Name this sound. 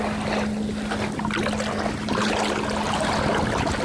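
wading footsteps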